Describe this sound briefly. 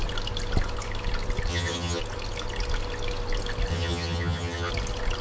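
Aquarium water trickling and dripping, as from a filter's return flow splashing into the tank.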